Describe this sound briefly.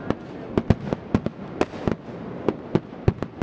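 Aerial fireworks display.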